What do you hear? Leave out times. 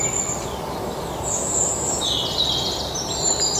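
Birds chirping on and off, with a few quick trills, over a faint steady hum.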